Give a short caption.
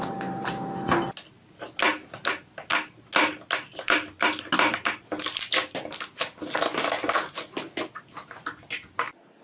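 Hands pressing and poking slime, making quick sticky pops and crackles. In a quieter middle stretch there is soft squishing over a faint steady hum.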